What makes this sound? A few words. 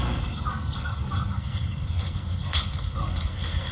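knock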